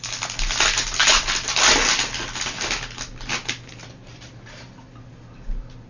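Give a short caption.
Foil trading card pack being torn open by hand, its wrapper crinkling and rustling in two spells with light knocks of the cards being handled.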